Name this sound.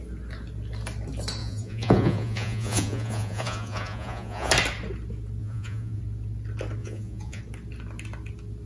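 handling noise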